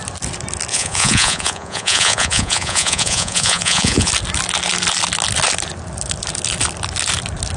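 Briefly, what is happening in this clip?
Clear plastic candy wrapper crinkling and crackling as it is twisted and peeled off a swirl lollipop.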